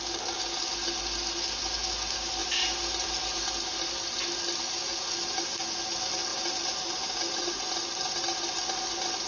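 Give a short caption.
Steam hissing from a homemade tin-can aeolipile (Hero's engine) as the water in it boils over a small flame.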